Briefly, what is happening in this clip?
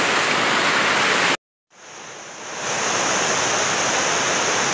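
A fast, shallow mountain river rushing over rocks: a steady, loud rush of water.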